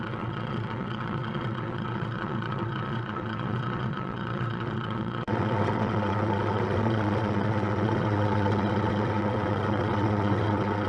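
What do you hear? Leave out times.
Milling machine running under load, a large cutter spinning as it bores down through a metal workpiece. The hum is steady.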